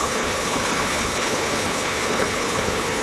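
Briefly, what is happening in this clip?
Abrasive blast cabinet gun hissing steadily as it sprays blast media onto the steel side plates of a metal shear, stripping blue paint and rust down to bare metal.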